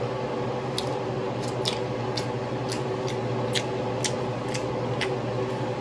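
Close-miked chewing with the mouth closed: short, wet mouth clicks about twice a second over a steady low hum.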